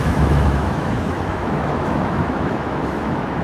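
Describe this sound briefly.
Steady city street traffic noise.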